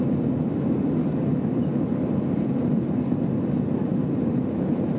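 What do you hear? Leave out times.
Steady engine and airflow noise of an Airbus A320 in flight, heard inside the passenger cabin: an even, low rushing drone that holds level throughout.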